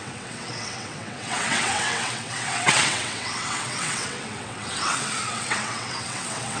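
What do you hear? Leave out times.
Radio-controlled off-road car driving on an indoor track: motor and tyre noise that surges in bursts as it accelerates.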